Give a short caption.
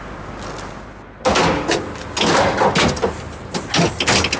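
A phone-box door being pushed open and handled.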